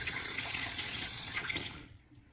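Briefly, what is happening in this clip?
Sink tap running, water splashing into the basin.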